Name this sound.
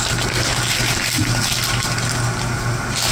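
plastic bag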